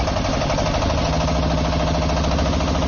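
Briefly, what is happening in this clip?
Diesel engine of a QT4-30 hydraulic concrete block machine running steadily with a knocking note.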